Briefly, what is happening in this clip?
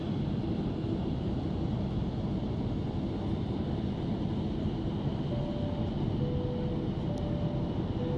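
Steady cabin noise of a Boeing 767-300 in descent, heard from a window seat by the wing: an even rush of engine and airflow with a constant hum.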